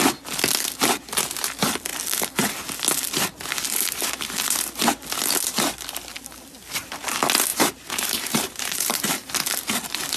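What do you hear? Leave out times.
Slime being stretched, squeezed and kneaded by hand, giving off a dense run of sticky crackles and small pops as trapped air breaks out of it.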